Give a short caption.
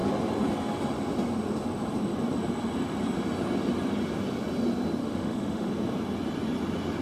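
ÖBB Eurocity passenger coaches rolling past as the train arrives, a steady rumble of wheels on rails.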